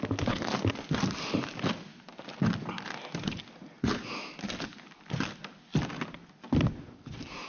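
Irregular knocks, thuds and crunching of debris and litter underfoot as someone moves through a rubble-strewn room, with bumps from the jostled camera.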